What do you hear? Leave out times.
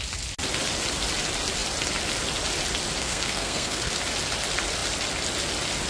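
Steady rain falling on trees, grass and wet ground.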